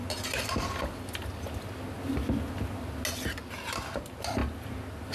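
A metal spoon stirring chunks of raw beef, onion and tomato in an aluminium pressure cooker, with irregular scrapes and clinks of the spoon against the pot.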